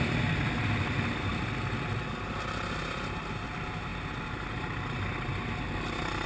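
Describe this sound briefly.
Enduro dirt bike engines running on the move, the engine note rising and falling with the throttle, over a steady rush of wind and road noise.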